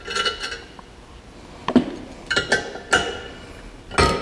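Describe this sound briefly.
Metal clinks and knocks as bolts are taken out of a Can-Am Maverick X3's aluminum secondary clutch with a ratchet.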